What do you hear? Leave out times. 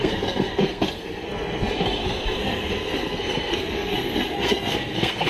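MEMU electric local train running at speed, heard from inside the coach: a steady rumble of wheels on track, broken by scattered clicks and knocks.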